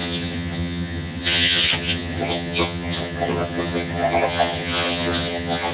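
Two dogs, an Alaskan malamute and a Siberian husky, licking whipped cream off hand-mixer beaters, with faint wet licking sounds and one sharp click a little over one and a half seconds in.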